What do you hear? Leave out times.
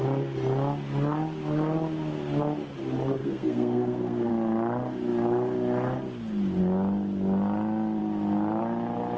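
Kia Sportage's engine running hard at high revs while wading through deep muddy water, wheels churning and splashing.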